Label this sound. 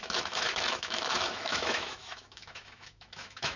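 plastic bag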